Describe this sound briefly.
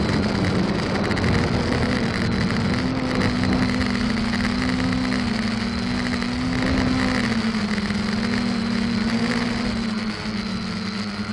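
SK450KK2 quadcopter's motors and propellers humming in flight, the pitch wavering up and down as the throttle changes.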